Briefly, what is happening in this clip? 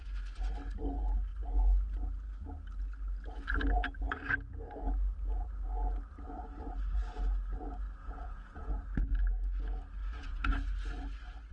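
Choppy lake water sloshing and gurgling against a camera riding at the waterline, over a steady low rumble of wind and water buffeting.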